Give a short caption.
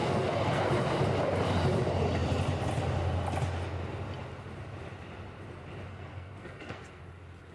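An EF81 electric locomotive hauling a rake of E26-series sleeper coaches passes at speed.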